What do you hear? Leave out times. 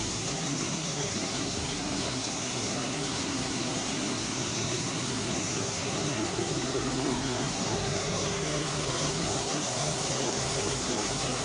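Paper tube sanding and waxing machine line running.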